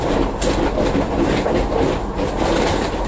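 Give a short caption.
Rustling, scraping and light knocks of hands working potting compost into plastic pots while planting seedlings.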